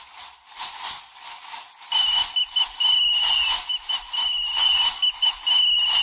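A shrill whistle sounding in long held blasts with short breaks, starting about two seconds in, over an even, repeating high rattle with no bass.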